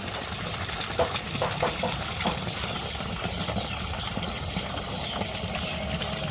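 A steady stream of water from a pipe pouring and splashing into a full plastic basin, as an even, unbroken rush of water.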